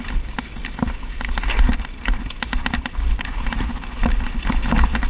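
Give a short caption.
Mountain bike descending a rough trail: a low wind rumble on the microphone with frequent sharp knocks and rattles as the bike hits bumps and roots.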